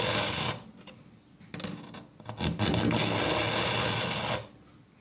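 Kitchen knife blade drawn slowly through an AnySharp pull-through sharpener's tungsten carbide edges, making a dry rasping scrape of steel on carbide. One pass ends about a second in, and a second pass of about two seconds follows in the second half.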